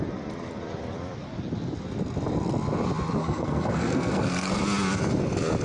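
85cc two-stroke motocross bikes racing on a dirt track, engine pitch rising and falling as the riders work the throttle, louder from about halfway through. Spectators' voices are mixed in.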